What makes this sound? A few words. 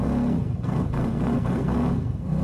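scooter engine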